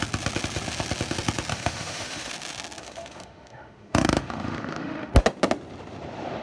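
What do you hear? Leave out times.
Fireworks display.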